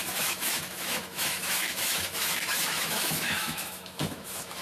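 Foam packing and cardboard scraping and rubbing against each other as a foam-packed machine is worked out of a tight cardboard box, with two sharper knocks about three and four seconds in.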